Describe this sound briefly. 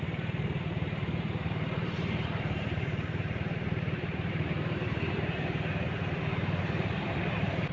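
Motorcycle engine running steadily on the move, with wind and road noise and other traffic passing.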